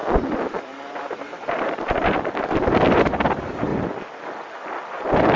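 Wind buffeting the microphone of a moving motor scooter, coming in gusts that swell about one and a half seconds in and again near the end.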